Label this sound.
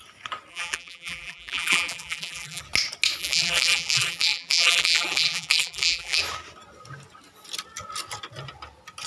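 junglefowl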